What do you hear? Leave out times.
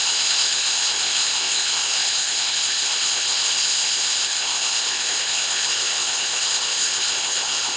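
Sandblasting: compressed air and abrasive rushing from the blast nozzle in a loud, steady, unbroken hiss.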